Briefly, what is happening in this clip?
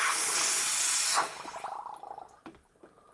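Freshly soldered copper boiler quenched in a tub of pickle.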